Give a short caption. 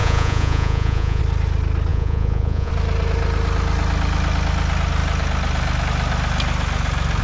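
Old farm tractor's engine running steadily under load as it tows a car by chain.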